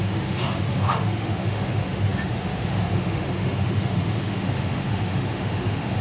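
Steady low hum of a restaurant ventilation fan, with two light clinks about half a second and a second in.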